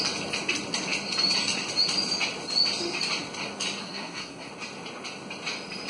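A few faint, short, high bird chirps over quiet room tone.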